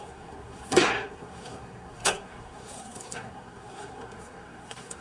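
Two sharp clicks just over a second apart, the first the louder, with a few fainter ticks, as a hand handles the blade of a benchtop band saw.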